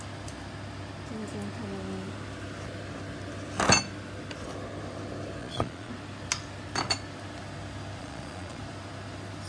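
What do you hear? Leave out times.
A metal spoon stirring and scooping beaten egg in a stainless steel bowl, with scattered sharp clinks of metal on metal.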